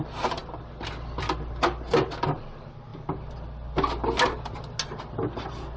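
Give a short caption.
Hard plastic parts of a Petmate pet water fountain clicking and knocking as the housing is pried apart by hand: a run of irregular sharp clicks over a steady low hum.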